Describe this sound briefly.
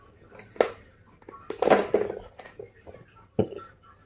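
Plastic pencil box clicking and knocking in a toddler's hands as she works at its lid to open it.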